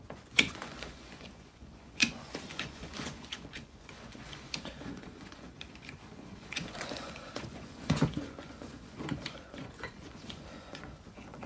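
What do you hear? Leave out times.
Nylon cable ties being zipped tight around a rubber anti-roll bar bush, the ratchet rasping and clicking, with scattered clicks and knocks from handling the plastic bar-clamp jig.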